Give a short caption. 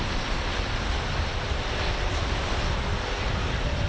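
Outboard motor on a small skiff running through choppy water, under a steady rush of surf and wind on the microphone.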